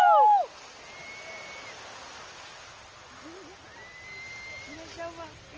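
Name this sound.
scream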